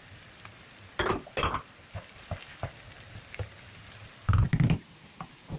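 Sliced red onion tipped into a pan of frying beef about a second in, then a wooden spoon stirring and scraping through the mix in a nonstick pan, in strokes about four seconds in and again shortly after, over a faint sizzle.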